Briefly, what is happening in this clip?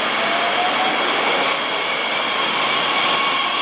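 DB Class 442 Talent 2 electric multiple unit moving along a platform under a large station train shed: a steady rush of train and station noise with thin, steady electric whines.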